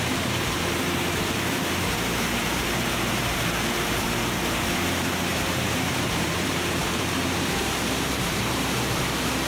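Triberg waterfall cascades rushing over mossy boulders close by, giving a steady, unbroken roar of falling water.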